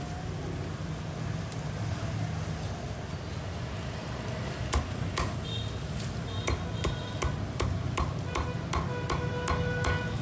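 Cleaver chopping crisp-skinned roast pork on a round wooden chopping block: about four and a half seconds in, a run of about a dozen sharp chops, two to three a second, each with a short metallic ring from the blade, over a steady low rumble.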